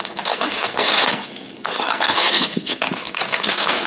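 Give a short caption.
Die-cast car packaging, a cardboard card with a plastic blister, being torn open by hand.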